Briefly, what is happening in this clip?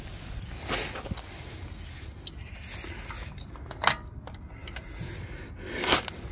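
Hand-handling noises of a motorcycle oil pump being fitted against the engine's crankcase: scattered light metal clicks, taps and scrapes.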